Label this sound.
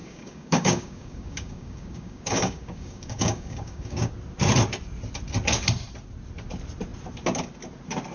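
hand tools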